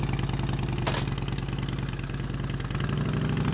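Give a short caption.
2004 Harley-Davidson Softail Deluxe's Twin Cam 88B V-twin running through chrome Freedom Sharktail true-dual exhaust.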